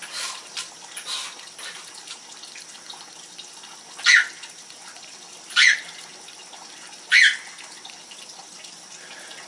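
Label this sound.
animal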